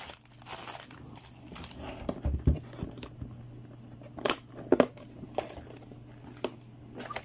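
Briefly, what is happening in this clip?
Clear plastic packaging bag crinkling continuously as it is handled. Later it thins out to scattered taps and clicks of hard plastic toy parts and a case latch.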